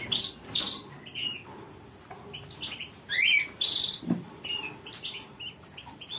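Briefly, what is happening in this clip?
Caged domestic canaries chirping: short, high, separate chirps and call notes, many dropping in pitch, repeated with brief gaps throughout.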